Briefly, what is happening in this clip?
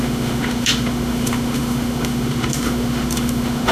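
Close-up chewing of crispy fried chicken wings.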